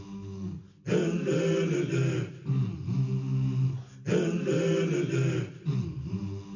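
Maasai chanting: a group of low voices singing a cappella, with a phrase that comes back about every three seconds.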